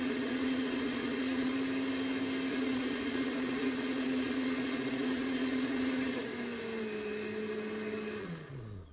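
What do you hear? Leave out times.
Countertop blender with a glass jug running, blending a milk-and-banana smoothie.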